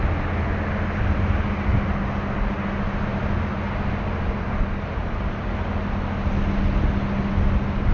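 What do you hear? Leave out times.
Heavy-lift cargo ship passing under way, its engines giving a steady low drone.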